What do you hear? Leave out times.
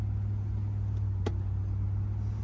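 1965 Pontiac Bonneville's V8 engine and exhaust droning low and steady while cruising, heard from inside the car with road noise.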